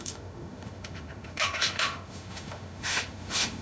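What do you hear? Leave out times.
Small metal parts or hand tools clinking.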